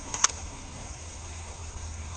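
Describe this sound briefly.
Shallow river running steadily, a low rumble with a hiss on top.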